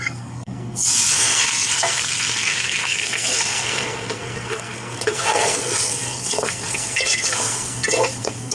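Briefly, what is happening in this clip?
Liquid sizzling and spattering in a hot metal pot as sugar syrup is started in the cooking oil, with a metal skimmer clinking and scraping against the pot.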